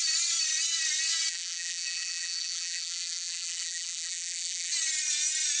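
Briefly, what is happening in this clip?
Small corded high-speed rotary tool grinding along rusty sheet-steel seams, a steady high whine that wavers in pitch as it bears on the metal.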